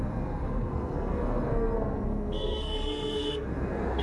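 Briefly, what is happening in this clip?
Road traffic: vehicle engines running and passing.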